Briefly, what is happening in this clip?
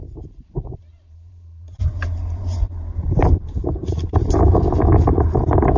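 Wind rumbling on the microphone, with the rustle and a few short clicks of playing cards being spread into a fan.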